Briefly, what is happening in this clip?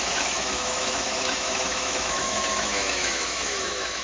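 Electric stand mixer running with its wire whisk beating oil and sugar in a metal bowl: a steady motor whir mixed with liquid whisking.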